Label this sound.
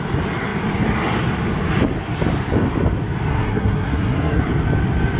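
jet engine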